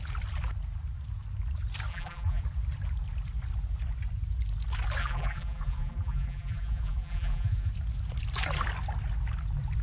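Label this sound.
water lapping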